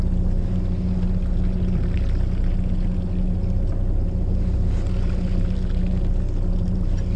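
Fishing boat's engine running with a steady low hum. A brief sharp rattle near the end.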